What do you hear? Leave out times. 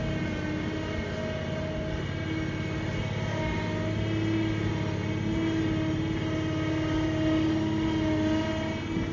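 Small backhoe-loader tractor driving slowly, its engine running steadily with a steady whine on top of the engine noise.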